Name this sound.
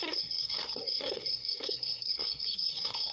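cricket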